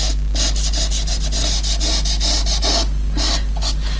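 Felt-tip nib of a Promarker marker rubbing along the edge of an MDF tag in quick, repeated scratchy strokes, several a second, over a low steady hum.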